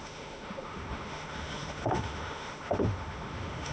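Low wash of water around a plastic sit-on-top kayak, with two sharp knocks against the hull a little under a second apart, about two seconds in.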